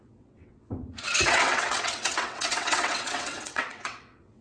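Ice cubes poured from a glass bowl into a blender jar, clattering and clinking for about three seconds, starting about half a second in.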